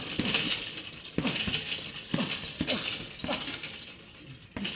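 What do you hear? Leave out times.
Boxing gloves striking a double-end bag in quick, irregular flurries of punches as the bag rebounds on its cords.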